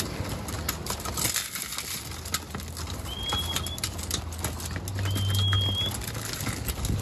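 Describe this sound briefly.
A flock of racing pigeons feeding at a grain trough: low cooing in long stretches, with pecking clicks and wing flutters throughout.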